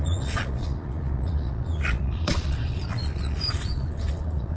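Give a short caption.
Dogs moving through dry leaf litter around a fallen log.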